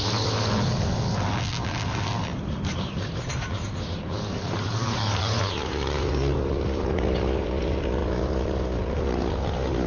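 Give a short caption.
Gas string trimmer running at high throttle while cutting grass.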